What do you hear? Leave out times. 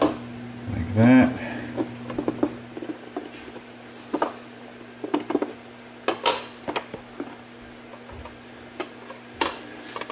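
Scattered light clicks and taps of a marker, ruler and plexiglass sheet being handled on a wooden workbench, over a steady low electrical hum.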